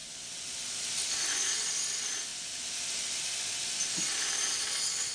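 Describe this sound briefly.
Belt sander with a 3-inch-wide, 132-inch belt running and grinding a 4140 steel axe head, a steady hissing grind. It swells and eases in passes as the steel is pressed on and lifted.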